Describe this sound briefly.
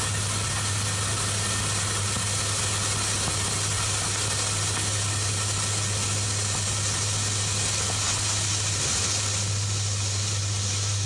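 Four-engine turboprop of a C-130 Hercules running, heard inside the cockpit: a steady propeller drone with a low hum and engine hiss.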